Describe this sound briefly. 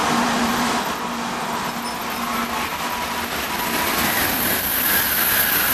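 Shinkansen trains passing through a station at high speed with a loud rushing roar of wheels and air, in two passes.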